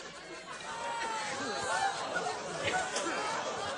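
Several voices talking over one another in indistinct chatter.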